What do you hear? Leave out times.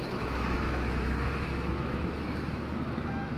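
Busy street noise: a steady wash of road traffic with a low rumble, and faint voices in the background.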